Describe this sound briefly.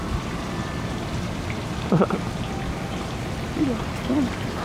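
Steady hiss of splashing water, as from a garden fountain.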